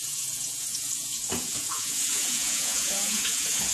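Skirt steak pinwheels searing in hot butter in a frying pan, a steady sizzle. From about one and a half seconds in, running tap water joins it.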